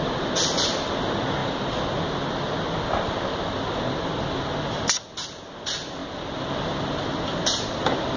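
Steady running noise of factory machinery on a glue-dispensing production line, broken by several short, sharp hisses of compressed air from pneumatic equipment. The noise drops away briefly about five seconds in.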